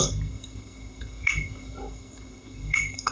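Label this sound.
click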